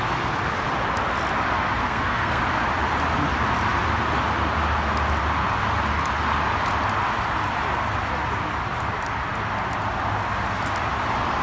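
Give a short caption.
Steady outdoor background noise: an even wash with a low rumble underneath and a few faint ticks, without clear speech.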